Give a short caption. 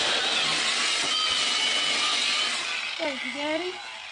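Handheld circular saw ripping a length of timber lengthwise.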